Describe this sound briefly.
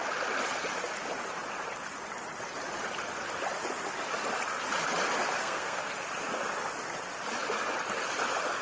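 Small ocean waves breaking gently on a sandy beach and washing up the shore.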